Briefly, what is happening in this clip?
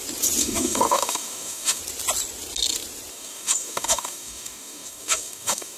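Greater coucal at its nest, mostly near silence: faint scattered ticks and rustles of the nest straw.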